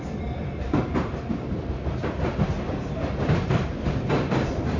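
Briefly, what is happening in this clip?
Interior running sound of a Sotetsu 8000 series electric train car: a steady rumble from the wheels and bogies on the track.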